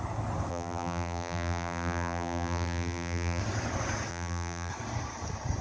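Articulated city bus passing close by: a steady rumble with tyre and road noise, and wind on the microphone.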